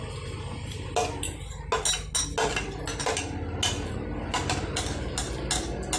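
Forks and chopsticks clinking and scraping on plates as the last of the noodles is scooped up. The irregular sharp clinks start about a second in, over a low steady hum.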